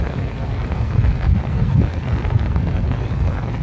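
Steady rain falling, with an uneven low rumble and a few dull thumps, the loudest about two seconds in.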